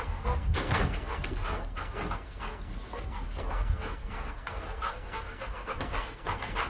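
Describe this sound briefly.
Several dogs panting and scampering about on a carpeted floor, with many thuds of paws and a few sharp knocks.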